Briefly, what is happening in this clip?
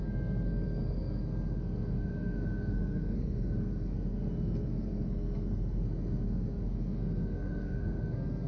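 Cabin noise inside an Airbus A330-200 in flight: a steady low rumble of the jet engines and airflow, with a thin whine above it that wavers slightly in pitch.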